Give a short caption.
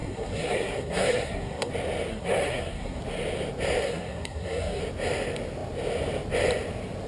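A person breathing hard.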